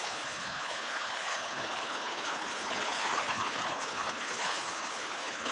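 Steady outdoor wind and water noise, with a couple of faint ticks, one near the end.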